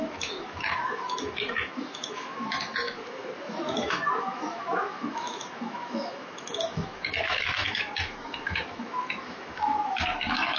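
Computer keyboard typing, faint: scattered single keystrokes, then a quick run of keys about seven and a half seconds in and another near the end.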